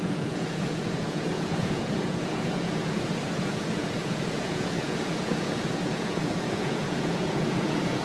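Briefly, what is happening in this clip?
Steady rush of air and rumble inside the cockpit of a Schweizer 2-33 glider on aerotow takeoff, with the tow plane's engine drone running ahead.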